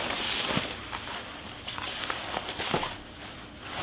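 Soft rustling and sliding of a fleece sweatshirt and a brown cover sheet being pushed across a cutting mat, loudest in the first second, with a few faint taps.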